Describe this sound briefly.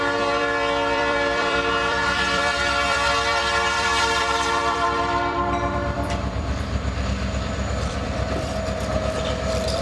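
EMD diesel freight locomotive's air horn sounding three long blasts, a chord of several notes, for a grade crossing; the third blast is held longest.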